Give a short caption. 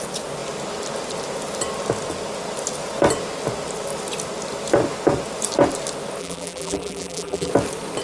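Hands crumbling a block of tofu in a glass bowl, with scattered light clicks against the glass.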